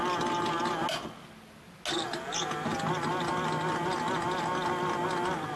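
Toy Miele washing machine's small electric motor whirring as it turns the drum, the pitch wavering slightly. About half a second in it stops with a sharp click, then after a second's pause starts again with another click, and it dies away near the end.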